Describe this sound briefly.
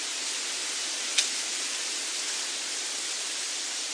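Wind rustling through the leaves of broadleaf woodland trees, a steady even hiss.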